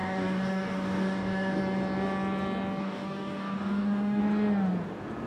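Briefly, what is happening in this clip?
The Great Planes Escapade 40 RC airplane's .40-size model engine drones steadily in flight.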